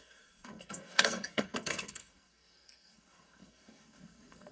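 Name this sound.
lathe chuck key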